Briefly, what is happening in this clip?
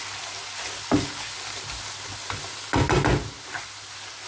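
Chicken and onion filling sizzling in a frying pan while a wooden spoon stirs it, with scattered knocks of the spoon against the pan.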